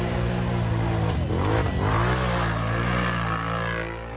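Quad ATV engine revving hard under throttle as it powers through a mud hole. The revs dip and climb again about one and a half seconds in, and the sound falls quieter near the end.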